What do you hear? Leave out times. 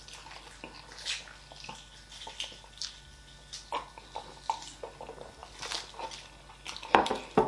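Hard-boiled eggshells being cracked and peeled by hand, with scattered sharp clicks and crackles of breaking shell and light clatter against ceramic plates.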